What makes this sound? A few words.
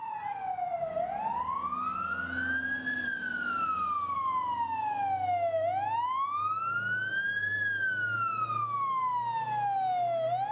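fire truck siren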